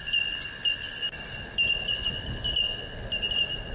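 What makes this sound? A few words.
insects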